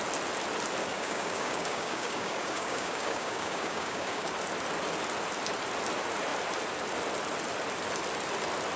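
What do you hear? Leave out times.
Steady rain falling, an even hiss with faint scattered ticks of individual drops.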